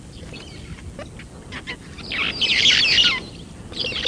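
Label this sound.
parrot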